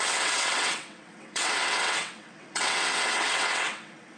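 MIG welder tacking steel roll-cage mounting plates to a car's body shell: three separate bursts of arc crackle, each about a second long.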